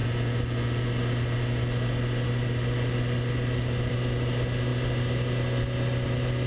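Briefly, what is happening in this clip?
Motorcycle engine running at a steady cruising speed, with wind and road noise, heard from on the moving bike.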